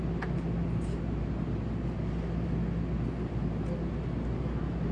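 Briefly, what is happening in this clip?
NJ Transit Bombardier bilevel commuter train standing at the platform, its onboard equipment giving a steady low hum and drone.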